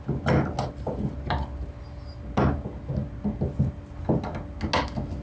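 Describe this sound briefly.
Workshop handling of an antique hand plane and tools: a long run of irregular clicks and knocks.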